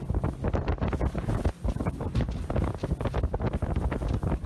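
Strong wind buffeting the microphone at the bow of a rigid inflatable boat under way across choppy water, in irregular loud gusts and thumps.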